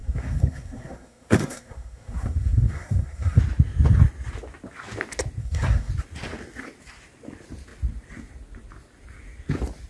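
Footsteps on loose rock and stony ground, uneven and irregular, with sharp clicks of stones knocking together and low rumbling scuffs in the first half.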